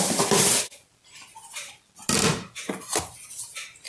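Granulated sugar pouring into a plastic blender jar with a soft hiss that stops about a second in. Then a few light knocks and one louder thunk about halfway through, from a container being handled and set down.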